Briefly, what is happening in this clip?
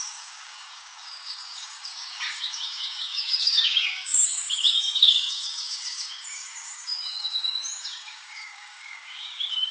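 Songbirds singing.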